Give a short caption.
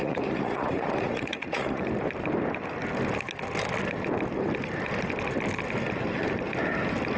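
Cyclocross bike ridden over a rough course, with a steady rush of wind and tyre noise and scattered rattles and knocks from the bike.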